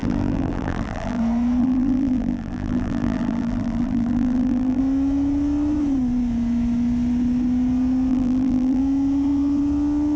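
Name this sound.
motorcycle engine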